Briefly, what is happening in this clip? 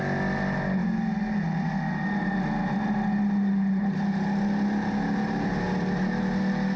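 Race car engine at racing speed, loud and steady, heard from inside the cockpit.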